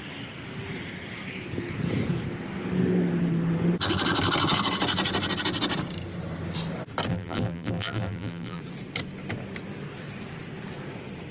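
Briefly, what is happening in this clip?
Metal and wood scraping and rubbing.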